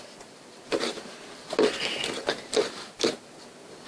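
Homemade glue slime being squeezed and pulled apart by hand in a plastic bowl: about six short, faint sticky squelches and crackles, starting about a second in.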